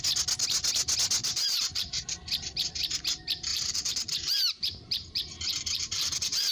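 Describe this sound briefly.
Bird-lure recording for small songbirds: loud, dense, high-pitched chattering and twittering of many small birds, quick repeated calls layered over one another with only brief dips.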